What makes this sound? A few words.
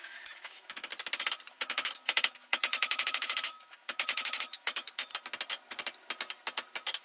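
hammer on anvil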